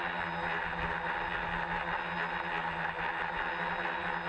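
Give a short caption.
DJI F450 quadcopter's four brushless motors and propellers running steadily in flight, recorded by the GoPro on its frame: a loud, even drone with a slight pitch shift now and then and an uneven low rumble underneath.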